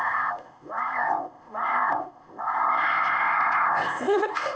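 A person imitating a cat yowling as it does when put in a bathtub: four drawn-out wails, each rising at the start, the last and longest past the middle.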